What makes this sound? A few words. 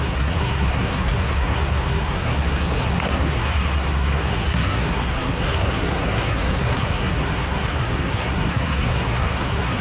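bird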